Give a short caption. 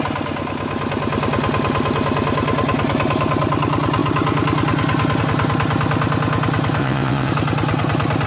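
Single-cylinder diesel engine of a two-wheel walking tractor running steadily with a fast, even beat.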